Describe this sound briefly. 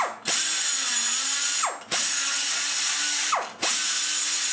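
Die grinder spinning a long-shank carbide burr into the exhaust port of an aluminum small-block Chevy cylinder head, its pitch wandering as it cuts the port roof. Several times it is let off briefly, the whine dropping in pitch before it spins up again.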